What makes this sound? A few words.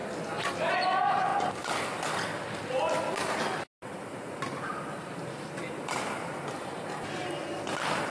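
badminton racket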